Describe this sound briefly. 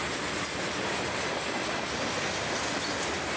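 A long freight train of covered hopper cars rolls past at close range, its steel wheels running loud and steady over the rail joints with clickety-clack.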